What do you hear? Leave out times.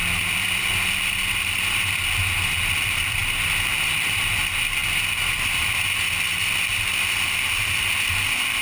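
Honda Civic driven at speed on track laps: its engine runs with a pitch that rises and falls several times, under a loud, steady rush of wind and road noise.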